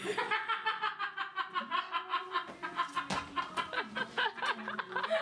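Young women laughing hard in quick, rhythmic bursts after a fall from a top bunk, with a single thump about three seconds in.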